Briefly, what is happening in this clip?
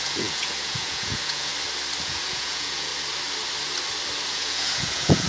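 A steady low motor hum, such as a running electric fan. Over it come a few short knocks and bumps.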